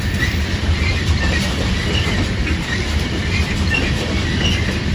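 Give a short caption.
Coal train freight cars rolling past: a steady low rumble of steel wheels on rail, with short high wheel squeaks scattered throughout.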